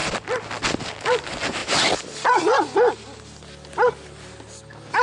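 A dog barking in short, high yelping barks, about seven of them, three in quick succession near the middle. A brief rustle of handling noise about one and a half seconds in.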